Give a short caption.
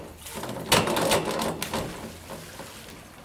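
A springboard dive: the board clatters as the diver takes off.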